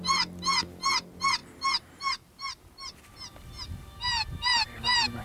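Predator call sounding distressed canine yelps: a rapid, very regular series of short high yips, about three a second. They fade almost away partway through and come back louder near the end.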